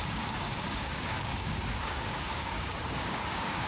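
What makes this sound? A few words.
thunderstorm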